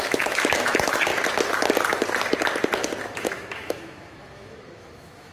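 Audience applauding, with many quick claps that die away about three and a half seconds in.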